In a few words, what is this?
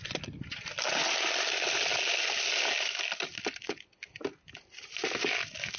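tumbling media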